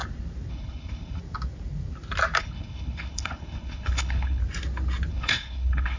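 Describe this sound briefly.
Irregular small clicks and taps of diecast metal model cars being handled.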